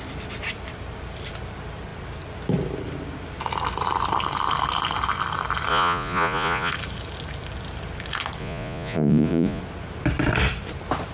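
Water poured in a thin stream into a ceramic mug, a splashing trickle lasting about three seconds that begins about three and a half seconds in. One knock comes before it, and a few sharper knocks near the end are the loudest sounds.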